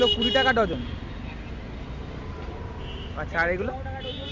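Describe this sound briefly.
Street traffic with a steady low rumble and several short vehicle horn toots, with people talking over it.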